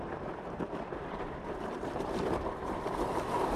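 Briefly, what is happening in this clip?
Onewheel electric board riding through soft sand: a steady rushing noise of the tire churning sand, with wind on the microphone.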